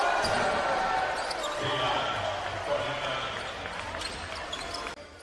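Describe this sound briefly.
Live basketball game sound in a large, echoing arena hall: a ball bouncing on the hardwood court and sharp knocks of play, under loud voices.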